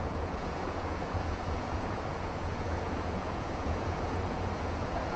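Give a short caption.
Steady rush of flowing stream water, with a low hum underneath.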